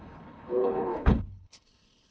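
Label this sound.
car trunk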